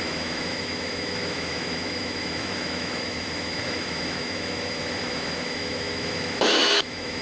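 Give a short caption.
Cessna 172 engine and cabin noise in flight: a steady drone with a few held tones.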